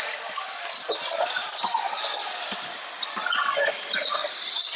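A basketball being dribbled on a gym floor, with scattered short sharp sounds and faint background voices.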